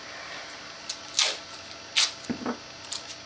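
Tape being pulled off its roll and torn, a few short rips with small handling noises between them.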